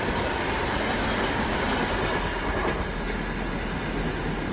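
Express train's passenger coaches rushing through a station at speed, wheels clattering over the rails, easing off a little about three seconds in as the end of the train goes by.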